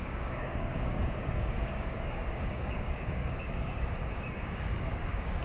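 Container freight train's wagons rolling past, a steady low noise of wheels running on the rails.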